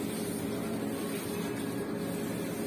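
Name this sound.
ventilation fan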